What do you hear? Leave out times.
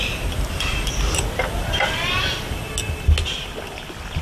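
Metal ladle stirring a thin, watery sauce in a metal kadai.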